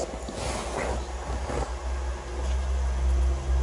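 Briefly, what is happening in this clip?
Scattered light clicks and knocks of plastic car-interior trim and a wiring connector being handled, over a low steady hum.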